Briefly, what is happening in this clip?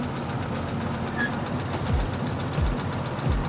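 Remote-control toy tracked excavator running with a steady engine-like hum as it drives off.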